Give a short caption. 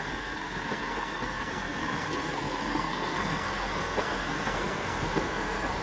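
Diesel train running.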